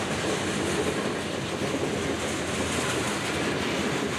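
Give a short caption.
A long string of coal hopper cars rolling past at speed: steel wheels rumbling and clacking steadily over the rails.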